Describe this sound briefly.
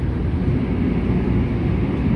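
Tokyo Metro Namboku Line subway train heard from inside the car as it pulls into the terminal platform.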